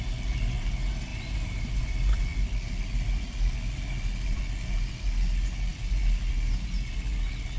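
Wind buffeting the microphone of a camera riding on a moving bicycle: a loud, steady low rumble, with a faint steady high tone above it.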